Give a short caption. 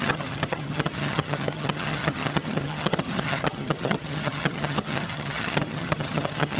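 Aerial fireworks bursting in a dense, continuous barrage.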